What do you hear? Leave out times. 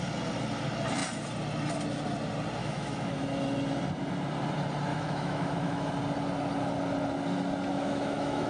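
Heavy diesel farm machinery running steadily.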